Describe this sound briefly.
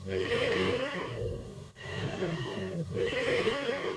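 Cavernous-type bronchial breath sounds heard through a stethoscope over a lung cavity.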